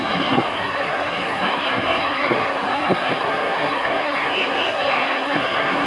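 Four jet engines of a Boeing 747-400 running steadily as the jumbo jet rolls slowly along the runway, an even rushing noise with a low steady hum.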